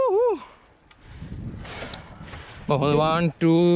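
Drawn-out wordless vocal sounds: a wavering voice at the very start and two long held voice notes near the end, with a low rushing noise in between.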